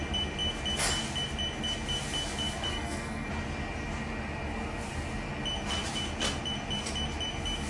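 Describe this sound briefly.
808 nm diode laser hair-removal machine firing its handpiece.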